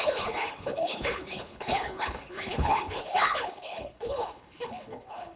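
A young boy chanting loudly in a high voice, with a baby laughing along.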